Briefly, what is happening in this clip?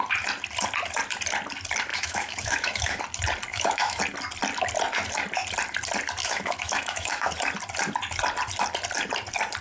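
Pit bull lapping liquid from a glass bowl: rapid, continuous wet laps of the tongue, recorded close up.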